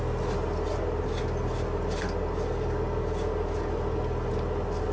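Steady mechanical hum in the room, with a few faint clicks as a hand turns the supply hose's coupling nut onto the toilet fill valve.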